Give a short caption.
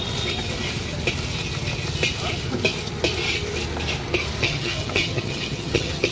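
Metal spatula scraping and clinking against a metal wok as a fried egg is chopped and stirred, over the sizzle of frying.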